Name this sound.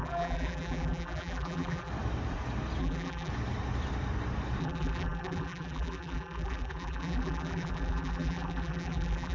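crane engine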